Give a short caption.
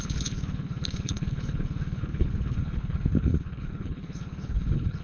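Boat's outboard motor running steadily at idle, a low even pulsing.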